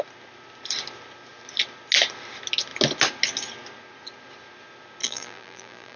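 Hands handling parts and tools on an opened MacBook Pro top case: irregular small clicks and taps, with a cluster of them about two to three and a half seconds in.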